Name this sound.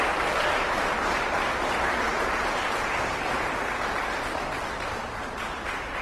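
applause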